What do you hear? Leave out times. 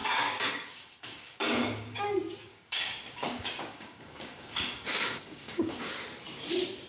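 Glasses, plates and cutlery knocked and clinked down one by one on a granite tabletop as a table is set, a run of sharp irregular knocks and clinks.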